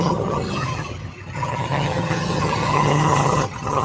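Diesel engine of heavy earth-moving or lifting machinery revving under load: the revs rise at once, ease off about half a second in, climb again and hold steady for about two seconds, then drop near the end.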